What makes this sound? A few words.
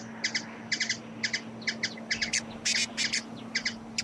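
animal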